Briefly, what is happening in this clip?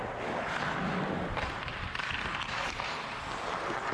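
Pickup hockey play: a steady scraping of skates and sticks, with scattered sharp clacks of sticks and puck.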